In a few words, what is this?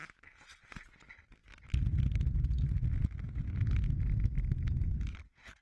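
microphone noise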